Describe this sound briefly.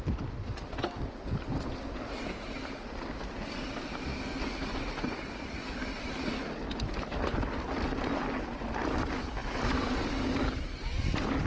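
Mountain bike ridden fast down a dirt trail, heard from a camera on the rider: wind rushing over the microphone, tyres rolling over dirt and leaves, and knocks and rattles from the bike over bumps.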